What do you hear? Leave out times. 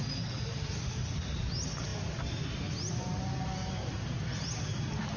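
Outdoor ambience.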